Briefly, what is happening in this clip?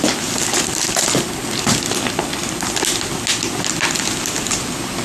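An empty dog food bag crinkling and crackling as a dog roots around inside it with his head.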